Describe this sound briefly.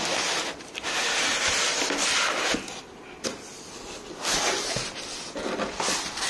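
Packaging being handled: a plastic bag crinkling and white foam packaging blocks rubbing and knocking as they are lifted out of a cardboard box, in irregular bursts of rustling with short knocks.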